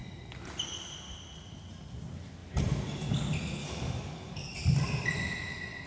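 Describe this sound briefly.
Badminton play in a large, echoing sports hall: sharp racket-on-shuttlecock hits and footfalls, with rubber-soled court shoes squeaking on the court mat several times.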